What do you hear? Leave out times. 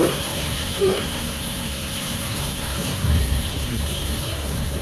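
Dump truck's diesel engine running while the bed lifts and gravel pours off the tailgate with a steady hiss.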